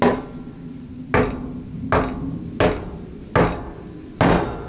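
Orange mallet striking the Jeep YJ's body at the windshield hinge where a rubber bumper is being seated: six sharp blows roughly a second apart, each with a brief ring from the metal.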